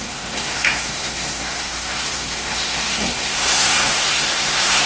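Hot oil sizzling steadily in a skillet as food fries, growing louder about three and a half seconds in. A light utensil click comes about a second in.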